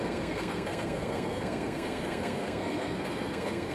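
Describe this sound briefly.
Freight train's covered hopper cars rolling past at speed: steel wheels on the rails make a steady loud rumble and clatter, with a few faint steady high-pitched tones over it.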